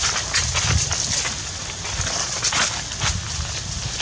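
Dry leaf litter rustling and crackling in short, irregular bursts over a low, steady rumble.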